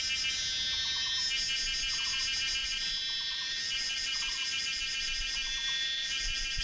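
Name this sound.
insects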